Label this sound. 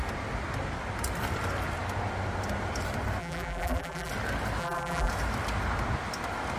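outdoor ambience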